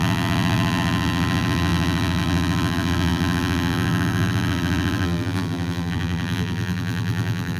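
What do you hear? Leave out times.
Two-wheel hand tractor's single-cylinder diesel engine running steadily while it pulls cage wheels and a tiller through wet paddy mud.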